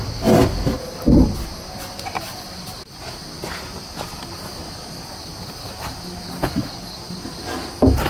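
Corrugated roofing sheets knocking and scraping against a wooden awning frame as they are lifted and set in place: a few knocks near the start, then a louder clatter near the end. Insects chirr steadily in the background.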